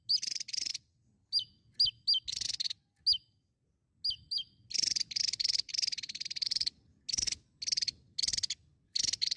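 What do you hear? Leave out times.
Javan tesia singing.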